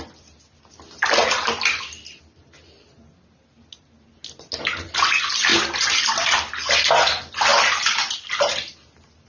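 Water sloshing and splashing in a plastic basin as a small dog is bathed by hand, the hands rubbing its wet head and scooping water over its back. One burst of splashing about half a second in, then a longer run of splashing from about five seconds to nine.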